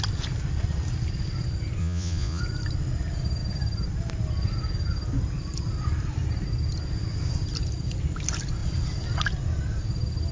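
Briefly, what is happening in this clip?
Hands splashing and squelching in shallow muddy water while groping for fish, in short scattered sounds over a steady outdoor background with birds chirping.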